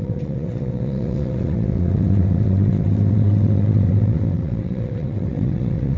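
Iveco Crossway Line bus under way, heard from inside the passenger cabin: engine drone and road rumble with a steady thin whine. The engine grows louder about one and a half seconds in and eases off around the middle.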